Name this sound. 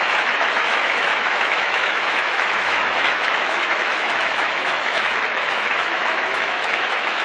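applause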